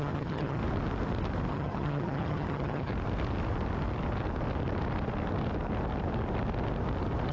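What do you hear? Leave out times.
Infiniti G37S's 3.7-litre V6 engine and road noise at speed on a track, buried under steady heavy wind buffeting on the camera microphone.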